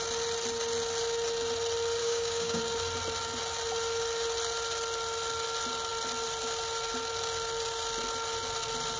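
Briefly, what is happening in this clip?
Small electric motor and gearbox of an RC cement mixer truck turning its drum: a steady whine at an even pitch.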